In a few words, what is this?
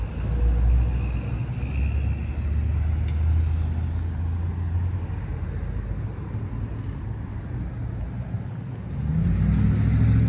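traffic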